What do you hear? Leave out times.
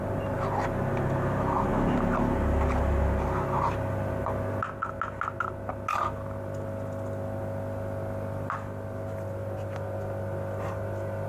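Metal spoon clicking and tapping against thin plastic cups and a plastic bowl while catfish feed pellets are scooped and portioned.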